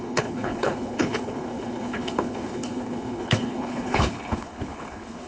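Sharp clicks and knocks from hands working the rubber door seal and door of a wall-mounted mini washing machine, five or so in all, the loudest and deepest about four seconds in. Under them runs a steady hum that stops shortly after.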